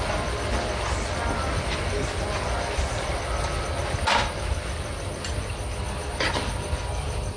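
Low steady background with a few faint taps, and one sharp clink a little under four and a half seconds in: a metal ladle knocking against cookware while soup is served from a wok into a ceramic bowl.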